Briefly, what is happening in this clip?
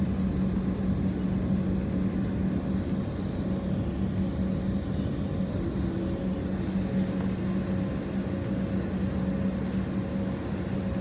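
Jet airliner's engines heard from inside the cabin during taxi.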